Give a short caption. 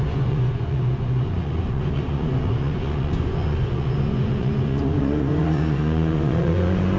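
Dallara Stradale's turbocharged Ford EcoBoost four-cylinder heard from inside the cabin, pulling hard through the gears. Its pitch climbs and steps down at each gear change.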